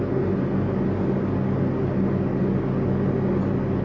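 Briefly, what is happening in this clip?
Steady low hum over an even hiss, like a fan or appliance running in a small room.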